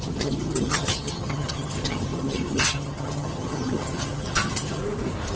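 Domestic racing pigeons cooing again and again, low wavering coos, with scattered sharp clicks.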